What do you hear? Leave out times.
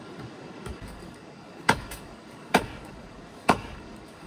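Chopping with a blade.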